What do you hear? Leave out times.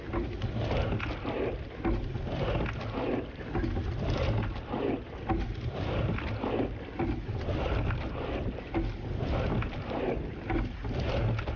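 Single racing scull being rowed hard.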